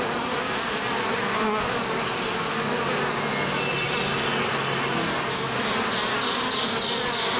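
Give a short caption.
Many honeybees buzzing steadily at a hive entrance.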